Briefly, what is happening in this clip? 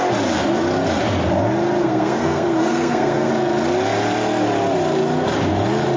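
Lifted mud truck's engine revving up and down repeatedly as the truck churns through deep muddy water on oversized tractor tires.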